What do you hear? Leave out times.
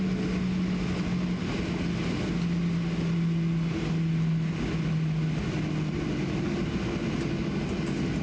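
Cabin noise inside a Boeing 737-800 taxiing on its CFM56-7B engines at low taxi power: a steady drone with a low humming tone.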